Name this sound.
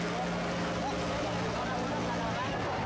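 engine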